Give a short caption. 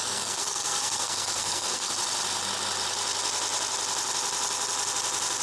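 Robert Sorby ProEdge belt sharpener running: a steady motor hum with the hiss of the abrasive belt, while the belt's tracking is adjusted on the running machine.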